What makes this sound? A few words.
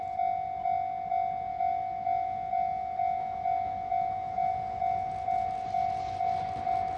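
steam train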